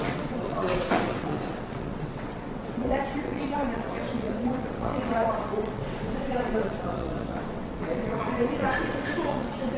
Train station, Aarau, Schweiz - Trainstationminusone
At the renovated minus one level of the Aarau train station: in this very clean sourrounding several noises are audible.